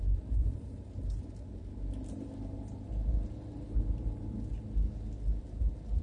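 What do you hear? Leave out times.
Car cabin noise while driving in the rain: an uneven low road rumble.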